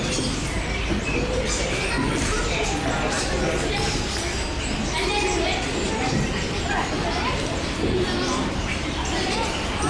Carre Curial, Chambéry, France - Carré Curial
En sortant de la médiathèque, la cour du Carré Curial, étourneaux dans les platanes, aire de jeu, passants.